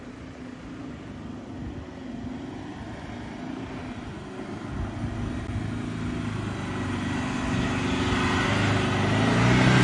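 A four-wheel drive's engine working under load on a climb. It grows steadily louder as it comes closer, is loudest near the end, then its pitch drops as it eases off.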